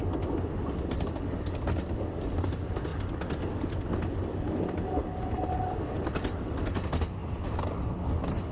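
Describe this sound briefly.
Narrow-gauge Alishan Forest Railway train running along the track with a steady low rumble.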